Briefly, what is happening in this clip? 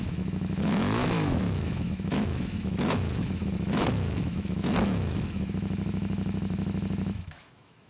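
KTM 790 Adventure's parallel-twin engine with an aftermarket Akrapovič exhaust.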